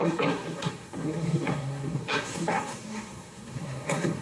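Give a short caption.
A scattering of light clicks and knocks from hands handling wiring, a fuse connection and multimeter test leads inside an opened microwave oven, with a faint low hum underneath.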